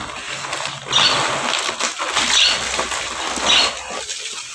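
Plastic packaging and cardboard rustling and crinkling as a hand rummages inside an opened shipping box, with three louder crinkles along the way.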